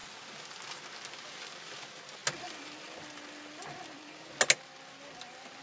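Heavy rain hitting the car's roof and windshield, heard from inside the cabin. Sharp clicks come about two and four and a half seconds in, and a faint hum of the windshield wiper motor runs after the first click.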